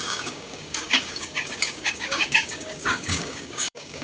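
Small chorkie dog moving about excitedly on a tile floor: a scatter of light clicks and taps, with a few faint whimpers.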